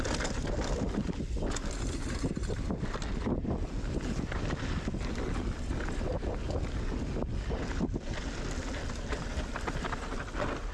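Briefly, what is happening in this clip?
Wind rushing over the microphone of a camera carried on a moving mountain bike, with steady low rumble and knocks from the bike rolling over the trail.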